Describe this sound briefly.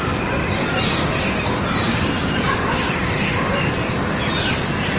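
Many small birds chirping and twittering over a steady background hiss.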